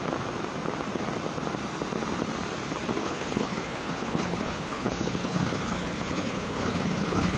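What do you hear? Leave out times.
Heavy rain falling on a wet street, a dense steady hiss.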